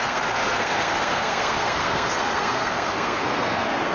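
Steady rushing wind noise on the microphone of a moving bicycle, with a few faint, short high chirps.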